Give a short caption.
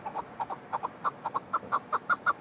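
Chukar partridge calling: a run of short clucking notes that starts sparse and slow.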